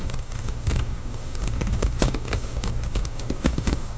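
Computer keyboard keys clicking in irregular runs of keystrokes as commands are typed, over a low steady hum.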